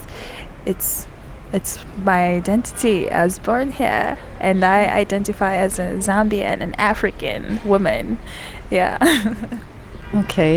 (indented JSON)
{
  "title": "Arcades, Cnr Great East Road, Lusaka, Zambia - Grace Kubikisha tells her story as a Zambian woman",
  "date": "2018-12-07 15:30:00",
  "description": "I met with Grace Kubikisha to interview her about participating in and contributing to the WikiWomenZambia project. here’s the very beginning of our conversation in which Grace pictures for us very eloquently aspects of life for women in urban Zambia... Grace herself is now partnering with her mum in business after studying and working abroad for quite a number of years…\nthe entire interview with Grace Kubikisha can be found here:",
  "latitude": "-15.39",
  "longitude": "28.32",
  "altitude": "1253",
  "timezone": "Africa/Lusaka"
}